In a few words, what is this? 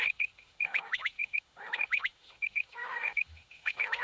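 quail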